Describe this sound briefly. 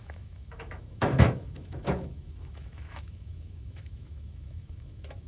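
Hand tools knocking and clanking on a bare cylinder head while a 10 mm bolt is worked out of the engine's VVT solenoid: a few separate sharp metal knocks.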